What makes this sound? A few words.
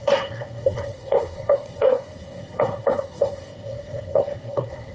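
wooden spoon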